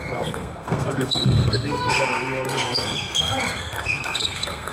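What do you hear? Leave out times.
Table tennis balls clicking on tables, bats and the floor around a sports hall, with scattered short shoe squeaks on the hall floor and voices in the background.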